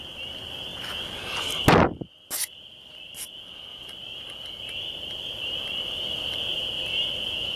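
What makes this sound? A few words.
wood knock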